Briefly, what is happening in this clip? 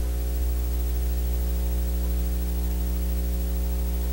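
Dead silence.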